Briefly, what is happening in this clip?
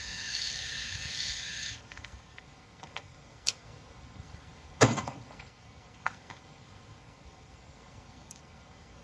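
Handling noises around a model airplane engine that is not running.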